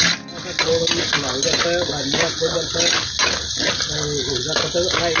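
A metal spoon stirring sliced onions and green chillies frying in oil in a black pot. The frying sizzles steadily, and the spoon knocks and scrapes against the pot in frequent sharp clicks.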